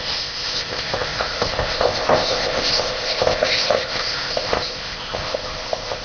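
Handheld eraser block rubbing across a whiteboard, a faint swishing wipe with scattered small clicks, the sharpest about two seconds in.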